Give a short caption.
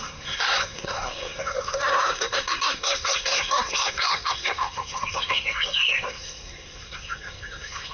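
Flock of desi chickens clucking.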